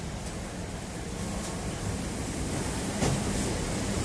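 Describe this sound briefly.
Colas Rail class 56 diesel locomotives on a Rail Head Treatment Train passing at close range.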